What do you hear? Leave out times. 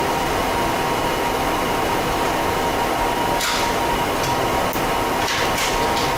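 Hot air rework station blowing over a circuit board: a faint, steady hiss with a thin, steady hum.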